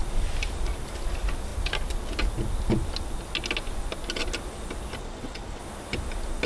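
Irregular light clicks and wooden knocks as a wooden window shutter is fitted and handled, coming in small clusters a few times, over a steady low rumble.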